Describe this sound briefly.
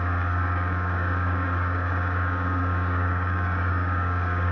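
Model airplane's motor and propeller running steadily in flight, heard from the camera on board the plane.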